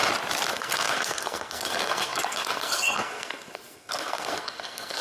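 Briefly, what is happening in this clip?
Product packaging bag rustling and crinkling as it is opened and the parts pulled out, with scattered light clicks and knocks of handling.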